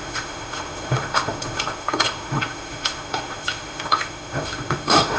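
Knife and fork cutting a roast goose with crisp-roasted skin on a plate: irregular light clicks and scrapes, with one louder clink about five seconds in.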